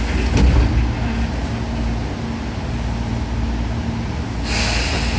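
Inside a Tobu 9000 series train car: a steady low rumble and hum, with one sharp knock about half a second in and a short hiss of air about four and a half seconds in.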